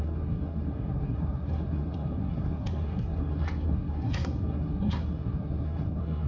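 Eating sounds: biting into and chewing a broth-dipped birria taco, with several short sharp crunches and mouth clicks, the loudest about halfway through. A steady low hum runs underneath.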